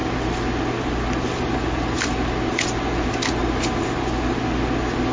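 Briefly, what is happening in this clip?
A tarot deck being shuffled by hand, the cards sliding with sharp clicks as they knock together.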